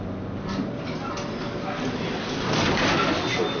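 Schindler elevator cab sounds: a low hum that swells into a rushing hiss, loudest about three seconds in, with a thin high beep starting near the end.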